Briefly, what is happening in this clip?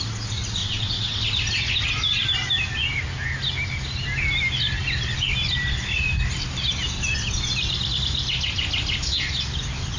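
Wild birds chirping and singing, many short overlapping calls, over a low steady background rumble.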